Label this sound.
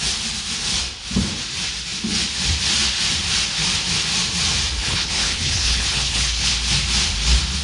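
paint roller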